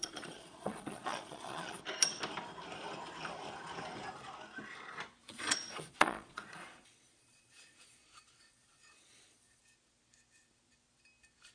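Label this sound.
axe handles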